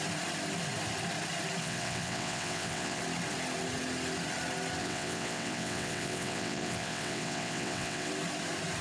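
Loud, unbroken stadium crowd din: fans cheering and ringing cowbells as the team takes the field.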